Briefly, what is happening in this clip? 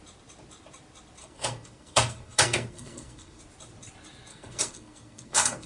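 A screwdriver working a motherboard screw inside a PC case.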